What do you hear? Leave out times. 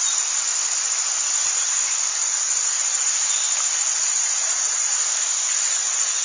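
Forest insects chirring.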